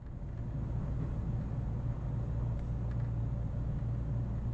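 Inside an electric train under way: a steady low rumble of wheels and motors that fades in at the start, with a few faint clicks.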